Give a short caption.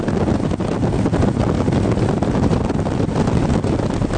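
Touring motorcycle cruising at road speed: heavy wind buffeting on the microphone over the engine's steady low running.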